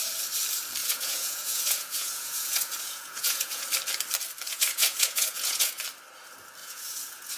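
A paper sachet of vanilla sugar crinkling as it is shaken out over a saucepan, with a dry hiss of fine sugar trickling out and many small ticks. The sound stops about six seconds in.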